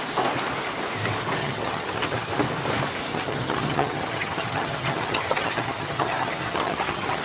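Steady rain falling, with scattered small wet ticks from hands kneading marinade into chicken pieces in a steel vessel.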